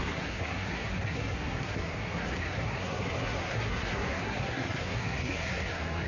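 Steady outdoor noise of wind on the microphone and small waves washing onto a sandy beach, with a low rumble throughout and no distinct events.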